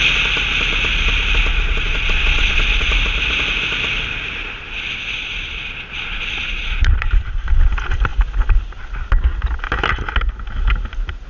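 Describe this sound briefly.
Paramotor gliding in to land.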